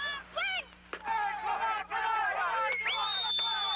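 Several people shouting and cheering at a softball game, voices overlapping, with a sharp knock about a second in and one long high-pitched cry held near the end.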